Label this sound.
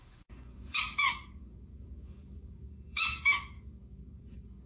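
squeaky toy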